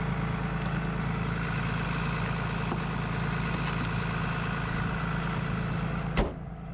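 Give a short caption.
Vehicle engine idling steadily.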